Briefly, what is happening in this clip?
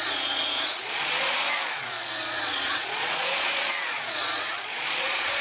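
Electric angle grinder with a sanding disc working a wooden carving.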